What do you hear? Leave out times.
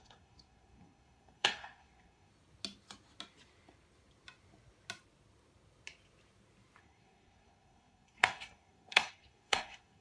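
Metal spoons clinking and scraping against ceramic bowls while eating: scattered sharp clinks.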